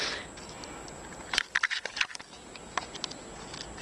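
Handling noise from a small handheld camera being turned around in the hand: rubbing and crackling over a steady low rumble, with a cluster of sharp clicks about one and a half seconds in and a few more near three seconds.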